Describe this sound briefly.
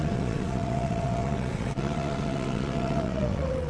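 Kioti compact tractor's diesel engine running steadily.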